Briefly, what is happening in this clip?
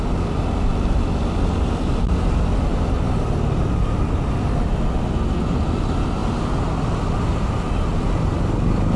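Motorcycle riding through city traffic: a steady rush of wind on the camera microphone over engine and road noise.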